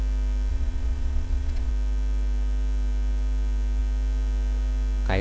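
Steady electrical mains hum in the recording, a low buzz with a comb of higher overtones that does not change.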